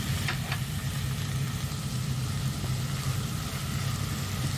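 Beef chunks, onion and garlic sizzling in a stainless steel pot as chopped parsley is stirred in with a wooden spoon, a steady frying hiss over a low hum. Two light knocks come about half a second in.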